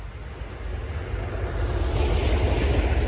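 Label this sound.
freight train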